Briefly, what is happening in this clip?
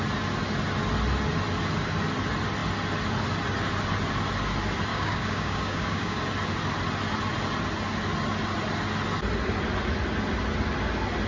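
Steady, loud mechanical drone of bakery machinery: a low hum under an even rushing noise.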